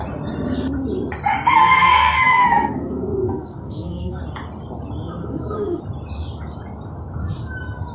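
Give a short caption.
Domestic pigeons cooing steadily, with faint chirps over them.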